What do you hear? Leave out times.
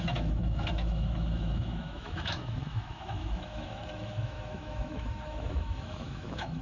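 Low diesel engine rumble from a JCB 3DX backhoe loader digging and loading soil, with a few sharp clacks.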